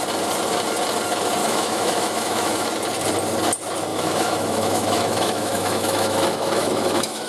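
Metal-cutting band saw running steadily as it cuts through the rusted steel pin of an ATV trailer's drawbar hitch, with a brief dip about halfway through. It stops shortly before the end.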